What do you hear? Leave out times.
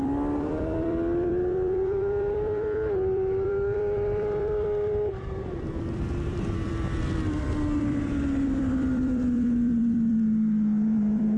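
Kawasaki superbike's inline-four engine at race pace, heard from an onboard camera.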